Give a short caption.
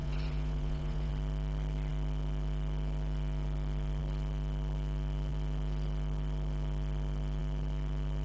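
Steady electrical mains hum, a low buzz with many evenly spaced overtones.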